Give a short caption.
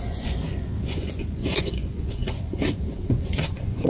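A person chewing a mouthful of crispy chicken salad with lettuce: crunchy chewing with many small crackling clicks.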